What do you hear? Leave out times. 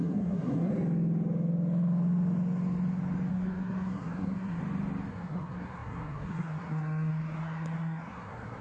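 Road traffic.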